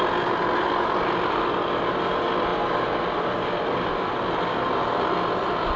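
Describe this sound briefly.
Lucas horizontal boring mill running a slow, heavy-feed face-milling pass across a heat exchanger plate.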